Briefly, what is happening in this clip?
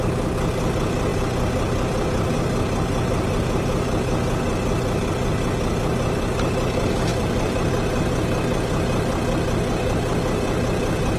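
Jeep Grand Cherokee's OM642 3.0-litre V6 turbo-diesel idling steadily, heard from inside the cabin.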